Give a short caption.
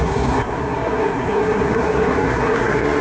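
Patrol boat's engine running at speed, with water rushing along the hull and wake and wind on the microphone.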